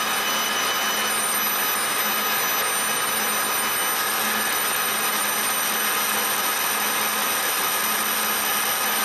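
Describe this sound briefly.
Laser marking machine running while it engraves a logo into a steel grinding wheel.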